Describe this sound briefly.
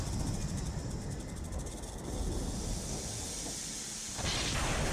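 Thunder: a long, loud rolling rumble.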